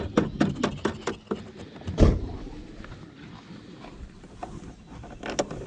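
Cables being connected to a trolling-motor battery: ring terminals fitted over the posts and the plastic knob nuts screwed down by hand, making a run of small clicks and taps. One louder knock comes a little over one and a half seconds in.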